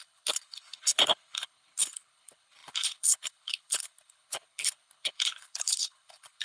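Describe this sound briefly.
Aluminum T-track, its stop and a tape measure being handled and set down on a workbench: scattered light metallic clicks and knocks.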